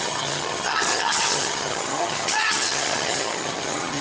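Boxing gloves striking a trainer's pads during pad work: sharp smacks in quick pairs, one pair about a second in and another about two and a half seconds in.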